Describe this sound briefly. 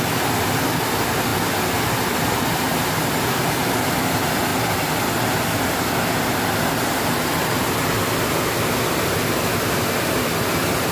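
Water pouring over a small weir into a fast-flowing river: a steady rush of falling water.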